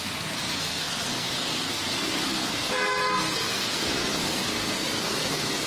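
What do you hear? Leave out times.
Heavy rain pouring onto a wet street, a steady hiss.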